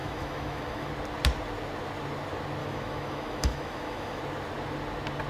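Three sharp computer keyboard keystrokes about two seconds apart, with a few faint key taps between them, over a steady low hum.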